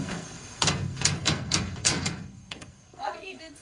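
A toddler's feet stamping on a metal bulkhead cellar door: about five hollow bangs in quick succession, followed by a voice near the end.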